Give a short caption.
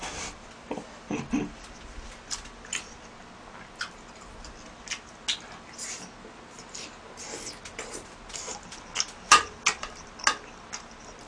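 Close-miked eating: a person chewing mouthfuls of beef rice bowl, with sharp clicks of a metal spoon against a plastic takeout container.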